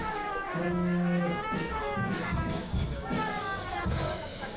he Affiliated Senior High School of National Chi-Nan University, Taiwan - Many students practice
orchestra, Many students practice
27 March 2016, ~16:00